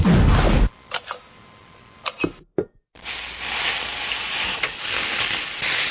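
A loud whooshing rush cuts off abruptly about half a second in, followed by a few sharp clicks. Then comes a steady scratching of a pencil drawing on a sheet of paper.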